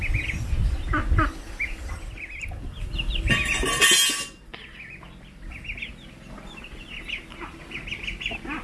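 Young chickens peeping and clucking around feed trays, many short high calls throughout. About three and a half seconds in there is a loud rustling noise lasting under a second, from chopped greens being handled on the plastic trays.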